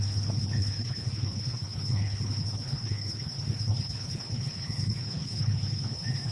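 Insects trilling in one steady, unbroken high note in the woods, with a low steady rumble underneath and a few faint, short higher chirps about once a second.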